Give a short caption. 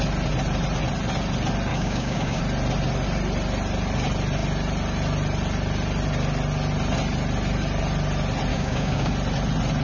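Small engine aboard an outrigger fishing boat running steadily at an even pitch, a loud, unbroken drone with no change in speed.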